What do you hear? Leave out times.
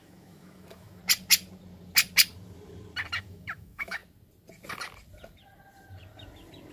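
Grey-cheeked bulbul (cucak jenggot) calling in repeated bursts of rapid, evenly spaced chattering notes.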